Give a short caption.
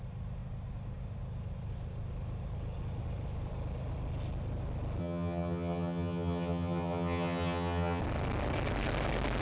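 Freight train led by BNSF ES44C4, BNSF C44-9W and NS SD70M-2 diesel locomotives approaching and passing close by, very loud. The deep rumble of the diesel engines builds first.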